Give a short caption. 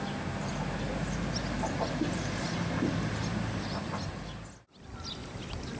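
Outdoor ambience of scattered bird chirps and calls over a steady low engine hum.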